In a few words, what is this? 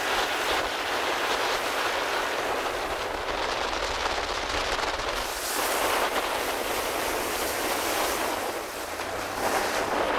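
wind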